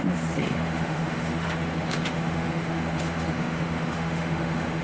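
Paper banknotes being shuffled by hand, a few soft rustles and clicks of the bills, over a steady low hum.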